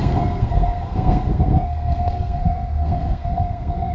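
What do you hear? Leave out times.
Level-crossing warning bell ringing in a fast, steady ding-ding. A train runs past the crossing.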